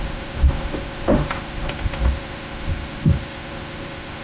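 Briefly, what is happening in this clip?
Footsteps and handling noise on a handheld camera: irregular low thumps over a steady hiss.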